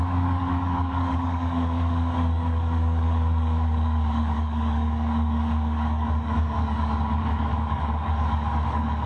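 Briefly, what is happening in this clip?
Motorboat engine running steadily while cruising on flat water.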